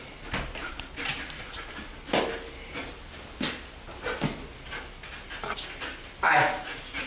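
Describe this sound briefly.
Explosive detection dog breathing hard and sniffing as it searches a small room.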